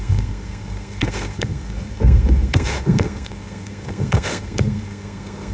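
Several sharp taps and clicks of a stylus touching down on a tablet's glass screen while writing cursive letters, with a couple of soft low thumps. The short taps come as each letter is dotted.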